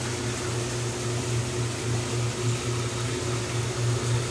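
Steady low hum of an aquarium pump, with the hiss of air bubbling up from an air stone.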